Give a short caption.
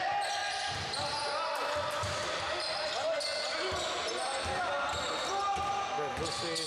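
A basketball bouncing on a wooden gym floor, with players' voices calling out and shouting across a large hall.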